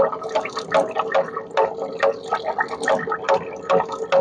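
Swaraj 735 FE tractor's rear-axle gearing, opened up and running in oil, turning as the rear wheel is rotated by hand. It gives a steady run of clicks, about two a second, over a faint steady hum. This is the light noise from the rear wheel that the mechanic is tracing: the axle and bull-pinion bearings have been checked and found sound.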